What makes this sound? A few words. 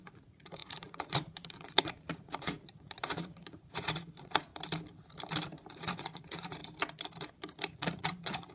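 toy robot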